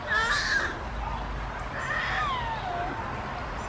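A crow cawing: two short harsh caws about two seconds apart.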